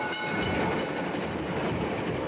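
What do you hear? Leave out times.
Steam locomotive on the move, steam hissing and exhaust beating.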